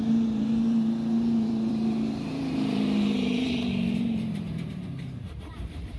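Pickup truck engine at high revs, pulling a weight sled down a dirt pull track. It holds a steady pitch, then drops in pitch and fades from about three and a half seconds in as the pull winds down.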